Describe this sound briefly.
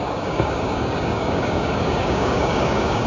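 Waves of an artificial surf pool breaking and rushing: a steady wash of water noise with a low rumble underneath, swelling and easing slowly.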